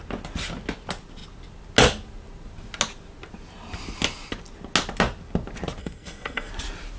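Plastic bottom cover of a netbook being pressed on by hand, its clips snapping into place: a string of scattered sharp clicks with soft handling noise between them, the loudest snap about two seconds in.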